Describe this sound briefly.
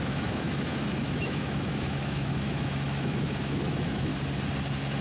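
Kubota ER447 combine harvester running steadily while cutting and threshing rice: a constant engine hum with a hiss of machinery over it.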